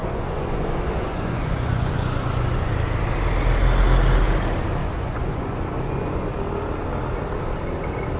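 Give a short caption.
City street traffic: a steady hum of road noise.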